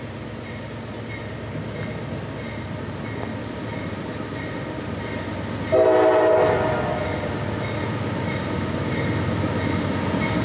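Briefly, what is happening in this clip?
Norfolk Southern GE AC44C6M diesel locomotive sounding its multi-chime air horn.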